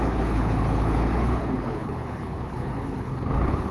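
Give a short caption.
Off-road vehicle's engine running under changing load, its pitch rising and falling several times as it drives.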